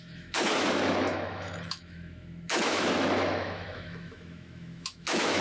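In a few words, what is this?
rifle gunshot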